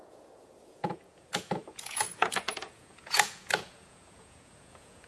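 Bolt of a Ruger American Predator bolt-action rifle in 6.5 Creedmoor being worked between shots: a quick string of sharp metallic clicks and clacks, then one more click near the end.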